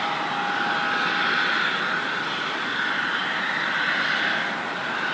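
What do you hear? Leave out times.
Jet airliner engines running steadily: a whine over a rushing noise that swells and eases slightly.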